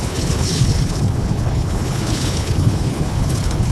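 Ocean drum tilted slowly, the beads inside rolling across the head in two faint swells that imitate waves washing in.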